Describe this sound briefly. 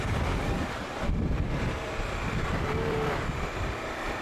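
Bajaj Dominar 400 motorcycle's single-cylinder engine running through a shallow stream crossing and onto the road.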